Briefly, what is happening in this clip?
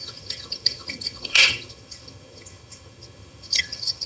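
A cat licking a creamy lickable treat from a squeezed tube.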